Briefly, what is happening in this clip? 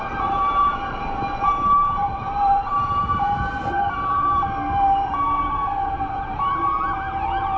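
Several emergency-vehicle sirens sounding at once: a two-tone hi-lo siren steadily alternating between a high and a low note, overlapped by wailing sirens that rise and fall.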